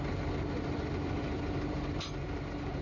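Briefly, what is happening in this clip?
Fishing trawler's diesel engine running steadily with a constant hum, driving the net winch while the trawl net is hauled in. A few light sharp clicks from the deck gear sound over it.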